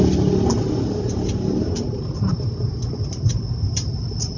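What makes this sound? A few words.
motor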